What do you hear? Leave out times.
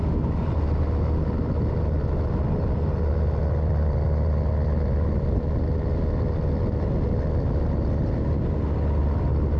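MAN LE280B 4x4 truck's diesel engine running steadily on the move, with drivetrain and road noise.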